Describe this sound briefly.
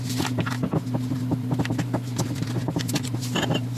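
A steady low hum with a few light taps.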